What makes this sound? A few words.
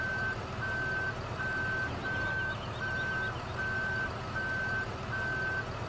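reversing alarm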